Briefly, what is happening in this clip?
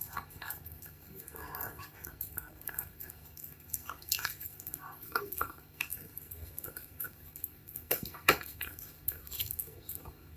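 A Shiba Inu chewing a hard white dog chew stick: faint, irregular crunching and clicking of teeth on the chew.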